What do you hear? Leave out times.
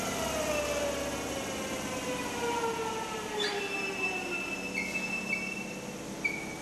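Kobe Municipal Subway 3000 series train braking into a station, its Hitachi GTO-VVVF inverter whining in several tones that fall steadily in pitch as it slows.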